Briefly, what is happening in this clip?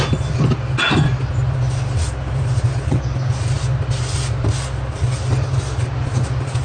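Cloth wiping the glass top of a gas hob, with soft scratchy rubbing over a steady low hum. Three sharp knocks stand out.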